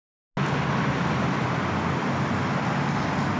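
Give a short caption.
Steady outdoor background noise with a low hum, beginning abruptly after a moment of silence.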